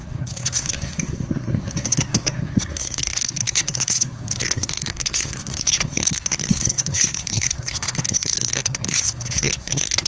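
White grafting tape being pulled off its roll and wound tightly around a walnut graft union, giving a rapid, irregular run of high rasps and crackles.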